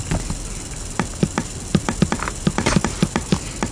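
Sharp, repeated clicks of a computer mouse button, clicking a scroll arrow to step down a list: a few spaced clicks about a second in, then a quicker run of several a second from about three seconds in.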